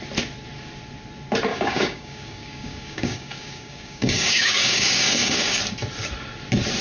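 Large cardboard shipping box pushed across a wooden tabletop: a loud scraping hiss lasting about a second and a half, after a few light knocks of handling and followed by one sharp knock as it is set in place.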